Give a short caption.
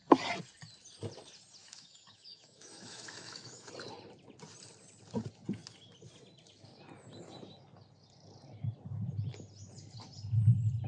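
Kitchen knife cutting a rolled strip of dough into pieces on a wooden board.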